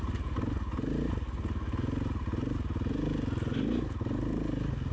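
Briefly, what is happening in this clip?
Off-road dirt bike engine running under load, its note rising and falling with the throttle, with a few sharp knocks.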